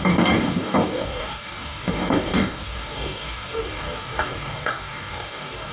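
A glass serving dish set down on the metal grate of a gas stove with a sharp clink, the loudest sound, followed by several knocks as the iron tawa is lifted and tilted over it. A spatula then scrapes cooked chicken liver off the tawa into the dish with a few lighter clicks, over a faint steady sizzle from the hot tawa.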